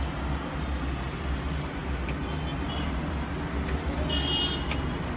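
Steady low rumble of city road traffic, with a few short high-pitched toots, the loudest about four seconds in.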